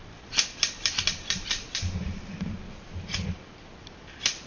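Airsoft rifles firing, heard as scattered sharp clicks, single shots and short quick runs at an irregular pace.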